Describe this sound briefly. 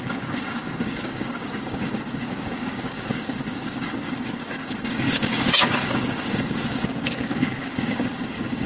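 Hand assembly of an IKEA flat-pack cabinet: scattered knocks and clicks of panels and a hand tool.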